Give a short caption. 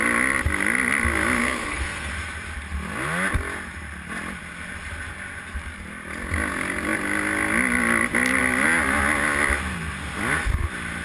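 Honda motocross bike engine revving up and down as it is ridden around a dirt track, its pitch rising and falling again and again with the throttle.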